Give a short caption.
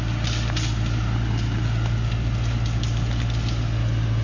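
Diesel engine of a truck loaded with acacia logs running steadily at low speed as it crawls up a steep dirt forest track.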